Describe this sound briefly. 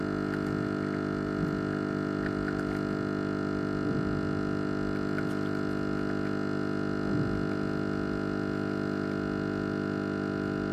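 Espresso machine pump humming steadily while it pulls a shot.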